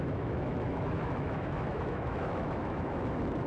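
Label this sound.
jet aircraft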